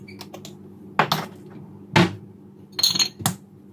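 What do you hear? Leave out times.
Kitchen utensils clinking and knocking against a stainless steel bowl.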